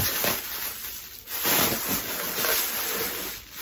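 A plastic bag rustling and crinkling in irregular bursts as it is handled and pulled open.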